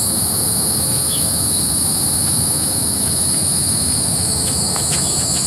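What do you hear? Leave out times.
Insect chorus: a steady high-pitched buzzing trill in two layers.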